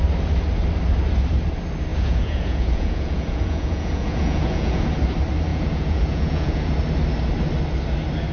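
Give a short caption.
Scania L94UB single-deck bus heard from inside the passenger saloon while under way: a steady low engine drone with road noise.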